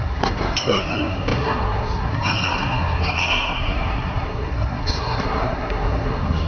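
Tennis ball struck by a racket on a serve about half a second in and hit again about a second later, with short high squeaks of tennis shoes on the hard court between the hits and a couple more ball knocks later on. A steady low hum runs underneath.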